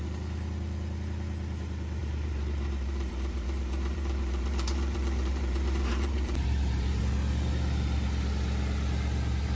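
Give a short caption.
Engine of a lifted mud truck running steadily under load as it crawls through deep creek mud.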